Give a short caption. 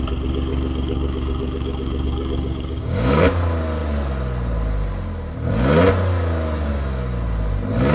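Alfa Romeo Giulia Quadrifoglio's twin-turbo V6, fitted with a catless downpipe and a Capristo cat-back exhaust, starts up and idles.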